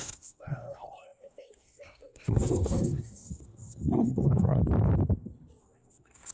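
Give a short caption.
Handling noise from a phone's microphone as it is touched and moved.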